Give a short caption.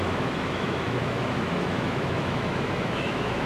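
Steady noise of electric fans running in the room, an even hiss with no separate events.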